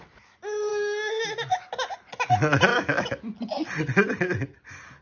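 Laughter, a baby's giggles among it, in two stretches of several seconds, after one held high-pitched vocal sound about a second in.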